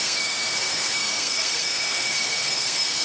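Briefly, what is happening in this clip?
General Electric J79 axial-flow turbojet running on a test stand: a loud, steady rush with a high compressor whine.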